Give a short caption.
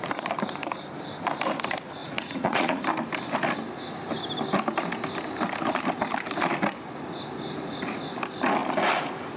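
Plastic lunch box scraping, clattering and knocking on concrete as a puppy pushes, drags and mouths it, in an irregular run of scrapes and knocks with no long pause.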